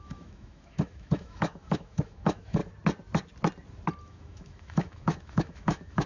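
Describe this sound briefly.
Cleaver chopping raw pork on a wooden chopping board.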